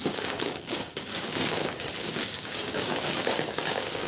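Brown kraft-paper parcel wrapping crinkling and rustling in an irregular crackle as it is handled and pulled open around a packet of diapers.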